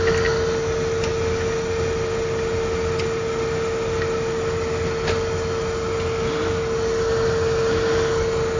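Small blower fan of a hot air rework station running with a steady hum, then switching off about eight and a half seconds in, its pitch falling as it spins down. A few faint ticks along the way.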